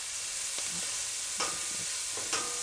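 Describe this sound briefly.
Cubes of beef sizzling in hot oil in a stainless steel skillet as they sear over high heat. Three sharp metallic clicks ring briefly as the metal tongs strike the pan.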